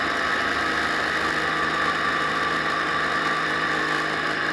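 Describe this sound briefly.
Motorcycle running at road speed, its engine note shifting a few times, under steady wind and wet-road noise on the bike-mounted camera.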